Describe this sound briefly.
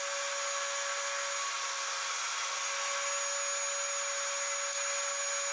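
Table-mounted router running at speed, steady and loud with a high whine, as a cherry board is fed through it to cut a slot.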